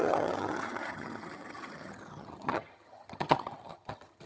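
Skateboard wheels rolling on asphalt, loudest at first and fading as the board moves off. About two and a half seconds in comes a run of sharp clacks of the board against the road, the loudest about half a second later.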